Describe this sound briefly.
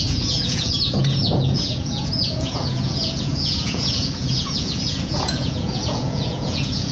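Birds chirping rapidly and without pause, high-pitched.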